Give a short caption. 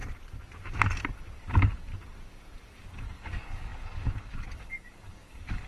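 Mountain bike rolling downhill on a rocky, sandy dirt trail: tyres crunching over sand and rock.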